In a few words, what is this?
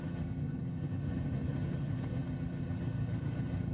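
fuel pump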